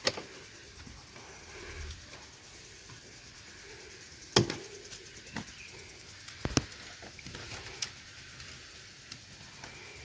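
Scattered sharp clicks and knocks from working a Magi-clamp Jumbo wire binding tool, about half a dozen spread over a quiet background, the loudest about four and a half seconds in.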